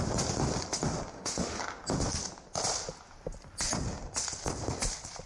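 Running footsteps crunching over rubble and debris, with combat gear rattling: a quick, irregular series of sharp knocks.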